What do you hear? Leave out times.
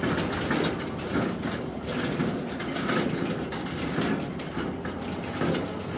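Vehicle noise.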